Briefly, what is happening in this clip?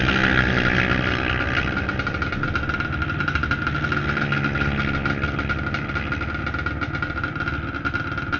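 Racing ATV engines idling at a start line, with a steady high tone running under them.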